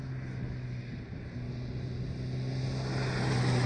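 Motorcycle riding past at steady engine revs, its engine note and road noise growing louder as it nears and peaking near the end.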